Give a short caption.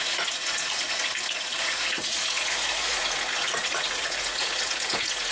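Raw seasoned chicken pieces frying in hot oil in a pan.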